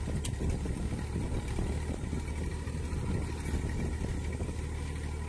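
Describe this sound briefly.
Small tractor's engine running steadily under load as it pulls a single-furrow plough through unbroken meadow sod.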